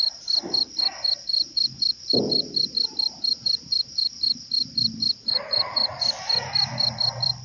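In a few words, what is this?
cricket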